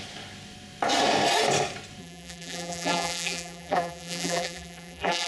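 Chopped raw kale being tipped and pushed from the chopping board into a saucepan of cold mashed potato: four short bursts of brushing noise, the loudest about a second in.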